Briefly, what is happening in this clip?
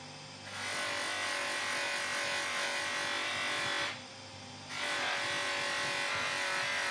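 Electric sharpening machine running with a steady hum while a chisel is held against its dry wheel.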